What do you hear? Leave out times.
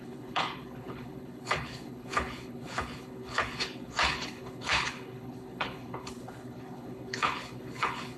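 Kitchen knife cutting a tomato on a cutting board: about fifteen sharp, unevenly spaced knocks as the blade strikes the board.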